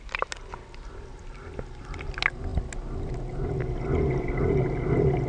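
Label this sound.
aquarium pump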